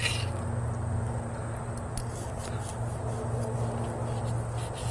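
Chef's knife slicing through a seared beef tenderloin roast on a slate board. There is a short scrape of the blade just after the start and fainter cutting sounds about two seconds in, over a low steady hum.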